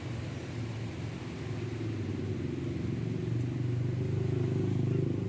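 A motor vehicle's engine running close by as a steady low rumble, growing louder about three and a half seconds in and easing off near the end.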